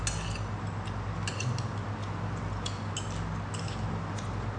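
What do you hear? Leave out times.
Eating at the table: chopsticks clicking and scraping against a plate and bowl in many small, irregular clicks, with the chewing of noodles and lettuce.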